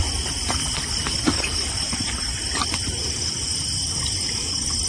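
Steady high chirring of night insects, with a few faint knocks in the first three seconds.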